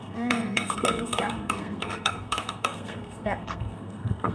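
Spoons scraping and clicking against plastic plates while dessert is scooped and eaten, a quick irregular run of sharp clicks.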